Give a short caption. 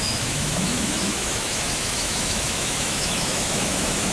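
Man-made waterfall pouring over rockwork into a pool: a steady rushing noise.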